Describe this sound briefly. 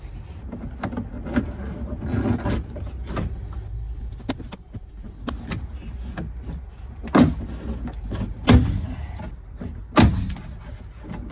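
Metallic clinks, clicks and knocks of hand tools and seatbelt hardware as a car's seatbelt anchor is bolted back into place.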